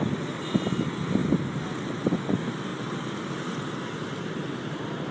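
Steady outdoor road-traffic noise, a continuous hum of passing vehicles, that cuts off suddenly just before the end.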